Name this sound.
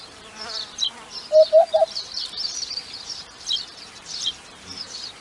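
hoopoe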